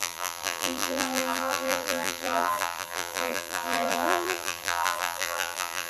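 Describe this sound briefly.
Eggs being beaten with a metal fork in a white ceramic bowl.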